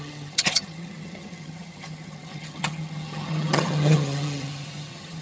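The Gibson V8 of an Oreca 07 LMP2 car, heard from the cockpit during a restart attempt: the engine note swells and fades, dying away at the start and building again to a peak near the end before fading. A quick burst of sharp clicks comes about half a second in, and a single click near the middle.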